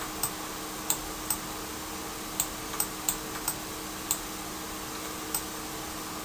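Computer mouse clicking about a dozen times at irregular intervals, over a steady background hum.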